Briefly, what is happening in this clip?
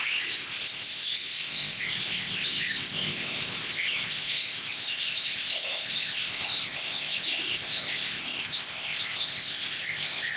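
A roomful of caged small birds, budgerigars and finches among them, chirping and tweeting over one another without a break.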